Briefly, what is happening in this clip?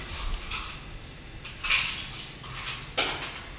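Scattered clicks and soft rustling bursts from someone working at a computer, over a low hum.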